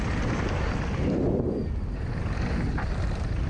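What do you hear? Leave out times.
Wind buffeting the camera microphone on a downhill mountain bike at speed, with the tyres rolling over dry, stony dirt.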